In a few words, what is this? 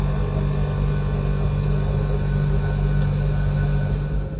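door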